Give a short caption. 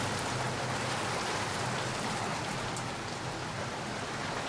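Heavy rain pouring steadily.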